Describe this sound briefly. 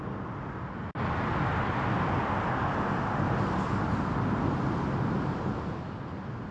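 Steady road and tyre noise from a car driving through city traffic.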